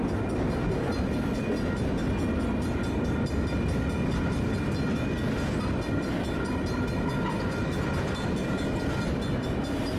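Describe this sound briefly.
Union Pacific freight train of autorack cars rolling past close by: a steady, loud din of steel wheels on the rails with clatter from the cars.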